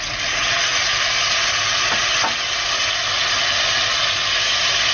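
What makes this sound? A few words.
frying chicken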